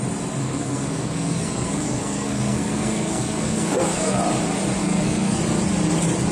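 Steady background noise with a low hum, and a brief rising squeak about three and a half seconds in.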